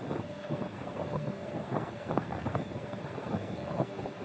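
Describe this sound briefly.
Outdoor axial fans of a Temperzone OPA 550 rooftop package unit running and speeding up as their 0–10 V control signal climbs in heating mode.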